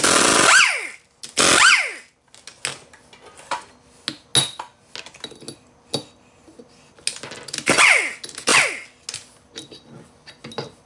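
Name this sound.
impact wrench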